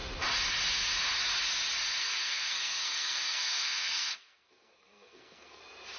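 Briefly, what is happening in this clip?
LNER A3 Pacific 60103 Flying Scotsman venting steam.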